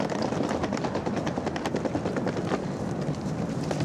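Wheeled suitcases rolling over paving, a steady rumble broken by irregular clicks and rattles as the wheels cross bumps and joints.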